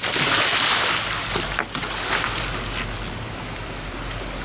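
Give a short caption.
Water splashing and sloshing as a sea kayak is capsized and rolled back upright, with the paddle sweeping through the water.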